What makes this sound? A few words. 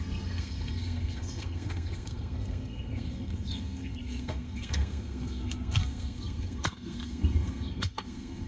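pickaxe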